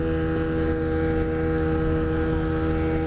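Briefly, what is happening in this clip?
Speedboat engine running at a steady pitch at speed, with rushing wind and water noise.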